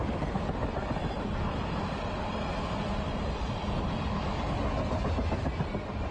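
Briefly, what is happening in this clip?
Tank cars of a freight train rolling past close by: steel wheels running on the rails, loud and steady.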